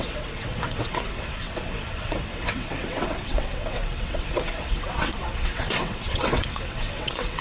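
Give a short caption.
Scattered faint clicks and taps from hand work on wiring and an MCB changeover box, with a few short high chirps in between.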